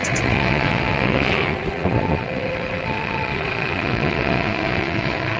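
Steady rush of wind and engine noise from a motorcycle moving at road speed, with a few faint held notes stepping between pitches underneath.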